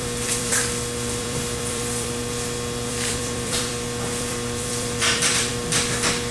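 Steady electrical mains hum, with faint brushing and rubbing noises as a hammer head is picked up off a board and turned over in the hands, mostly in the second half.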